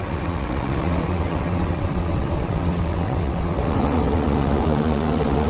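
Diesel engines of a tracked excavator and a dump truck running steadily; the engine tone steps up slightly about three and a half seconds in. The sound cuts off suddenly just before the end.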